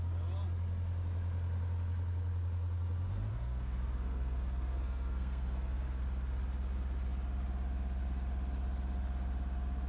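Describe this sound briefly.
Small wooden fishing boat's engine running under way, a steady low hum whose pitch steps down and up several times as the throttle is changed.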